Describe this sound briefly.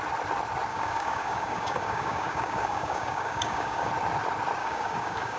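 A steady background hum with a constant tone, under a few faint clicks from eating rice by hand.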